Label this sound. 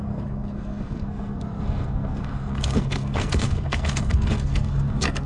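fish handling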